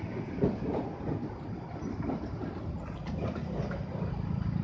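UD Quester box truck driving slowly past: a low diesel rumble with irregular knocks and rattles from the body and chassis, the rumble growing a little stronger near the end as it pulls away.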